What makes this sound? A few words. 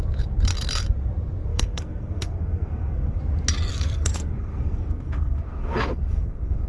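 metal scraping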